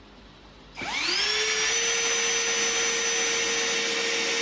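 Cordless drill driving a screw into the corner of a poly hive box. The motor spins up about half a second in, runs with a steady whine for about four seconds, and stops just before the end.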